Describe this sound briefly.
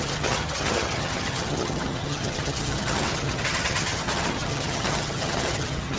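Loud, dense battle gunfire: rapid automatic fire with many shots overlapping.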